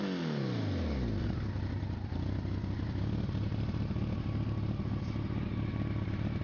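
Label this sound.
motorcycle exhaust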